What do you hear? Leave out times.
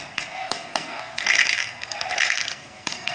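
Foil wrapper crinkling and crackling as it is peeled off a plastic surprise egg, in several bursts between sharp clicks and taps of fingers on the plastic.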